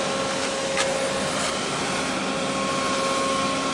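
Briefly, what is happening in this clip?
Steady machinery drone from a huge container ship passing close by: a low hum with several overtones that swell and fade slightly over a constant rushing noise.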